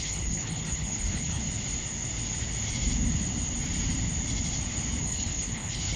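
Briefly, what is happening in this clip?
Night insects chirping in a steady, high chorus.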